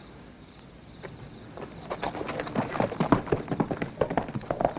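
Horse hooves clopping on a dirt yard as a ridden horse walks off, irregular clops several a second. They start faintly about a second in and grow louder.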